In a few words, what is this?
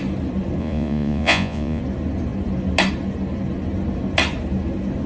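metronome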